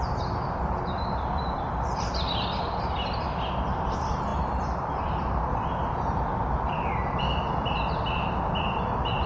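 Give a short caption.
Woodland dawn chorus.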